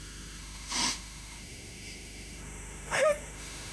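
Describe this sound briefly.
A woman crying: short sobs and sniffles, about six of them with pauses in between, the later ones closer together.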